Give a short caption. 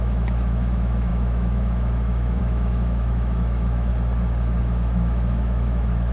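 A steady low hum, unchanging throughout.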